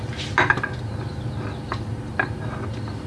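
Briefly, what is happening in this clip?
Steel spoon knocking against a pan and glass dish while custard is spooned out.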